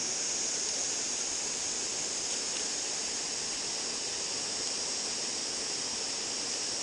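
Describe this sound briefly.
Steady rushing of a small waterfall spilling into a shallow rocky stream.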